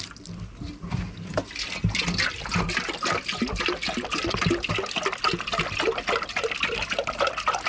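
Water splashing and trickling: a dense, irregular patter of small splashes.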